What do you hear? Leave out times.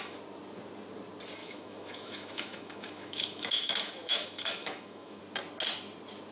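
Plastic sunglasses clicking and tapping against a hard tabletop as they are set down and their arms opened out.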